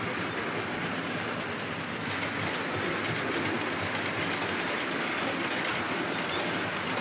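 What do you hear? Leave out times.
Model trains running on a model railway layout: a steady rattle of metal wheels over the track.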